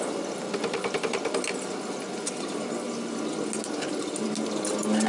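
Rapid run of sharp metallic clicks, about ten a second for under a second, then scattered single clicks and knocks as a rear shock absorber and its mounting hardware are handled on a scooter. Toward the end a louder wavering pitched sound comes up, with high bird chirps over it.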